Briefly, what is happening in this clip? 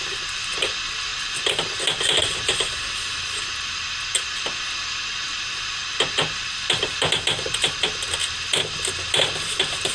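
Knife slicing through a rack of smoked baby back ribs on a plastic tray: scattered clicks and taps of the blade on the tray, in clusters with pauses between, over a steady hiss.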